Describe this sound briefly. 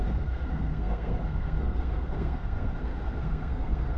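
JR East Joban Line local electric train running, heard from inside the front car. There is a steady low rumble of wheels on the rails, faint scattered clicks, and a thin steady high whine.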